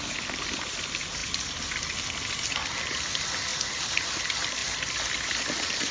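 Water spraying from a garden-hose nozzle onto the fins of an air conditioner's condenser coil as it is rinsed clean: a steady hiss of spray with small scattered ticks.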